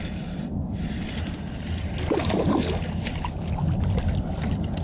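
Spinning reel being cranked while playing a hooked fish from a kayak, with small ticks of the reel and rod handling over water lapping at the hull. A brief louder sound about two and a half seconds in.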